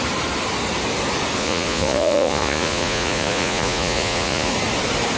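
Steady rushing noise of a waterfall and its stream, with a brief pitched call about two seconds in.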